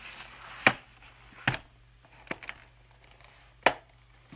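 Clear plastic macaron box being opened and handled: four sharp plastic clicks and taps spread over a few seconds, with a soft crinkle at the start.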